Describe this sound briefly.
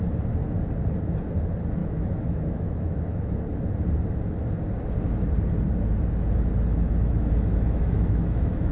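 Cab interior of a 2013 Scania R440 tractor unit on the move: its 13-litre straight-six diesel runs with a low drone under road noise.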